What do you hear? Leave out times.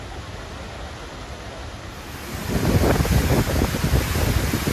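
A waterfall rushing steadily.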